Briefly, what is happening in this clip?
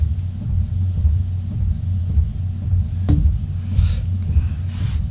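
Inkjet printer printing a photo sheet at high quality: a steady low mechanical drone, with two sharp clicks and a couple of brief swishes.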